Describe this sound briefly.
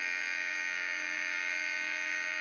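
AC TIG welding arc from a Parweld XTM211Di inverter welder on aluminium, a steady buzz, running on its recalled auto-set AC parameters.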